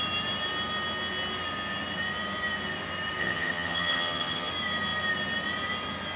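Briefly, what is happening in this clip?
Blade mSR micro RC helicopter's electric motors whining, the pitch wavering as it flies.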